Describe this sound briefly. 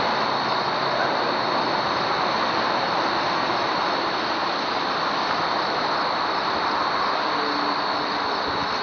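Distant CN diesel freight train approaching: a steady, even rumble.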